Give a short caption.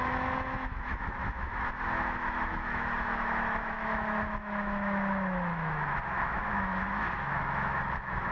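Nissan 350Z's stock V6 exhaust heard at the tailpipe while driving: the engine note climbs and falls over and over as the revs change.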